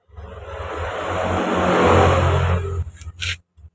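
Potting soil and roots rustling and scraping as a Calathea medallion is pulled out of its pot, swelling over about three seconds and stopping abruptly, with a short sharp crackle just before it ends.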